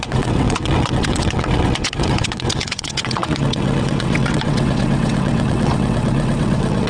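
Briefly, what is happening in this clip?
Car tyre rolling over plastic toy vehicles, crushing them in four bouts of cracking and snapping plastic, over the steady hum of the car's idling engine.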